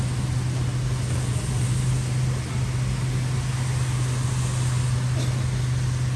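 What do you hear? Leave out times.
Motor vehicle engines idling, a constant low hum with a steady hiss over it.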